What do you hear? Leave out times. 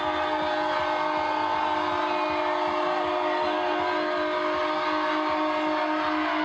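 Diesel locomotive air horn held on one steady multi-tone chord, unbroken throughout, over the noise of a dense crowd.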